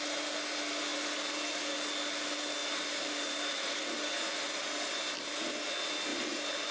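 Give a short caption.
Electric hand mixer running steadily at a raised speed, its beaters whisking cream and condensed milk in a bowl: a constant motor whine.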